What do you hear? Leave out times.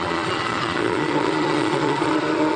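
Santa Fe 3751's six-chime steam whistle blowing long chords as the 4-8-4 steam locomotive approaches.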